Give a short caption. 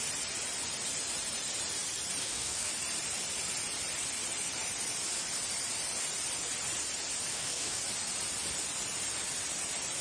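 CNC plasma cutter torch cutting steel sheet: the plasma arc and its gas jet make a loud, steady hiss.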